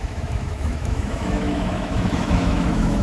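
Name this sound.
engine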